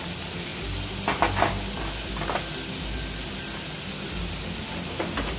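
Lemon-garlic butter sauce sizzling in an enamel saucepan on an electric coil burner with the heat turned down so it won't foam up: a steady hiss. A few light clicks about one and a half seconds in, again a second later and near the end.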